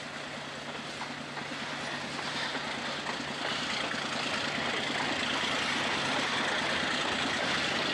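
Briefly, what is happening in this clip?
Baldwin diesel switcher locomotive running under load as it moves a freight train, with railcar wheels clattering on the rails.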